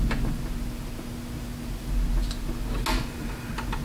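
Small metallic clicks and ticks of tiny stainless screws and a hex driver being worked into an RC crawler's beadlock wheel ring. One sharp click comes about three seconds in, followed by a few lighter ticks.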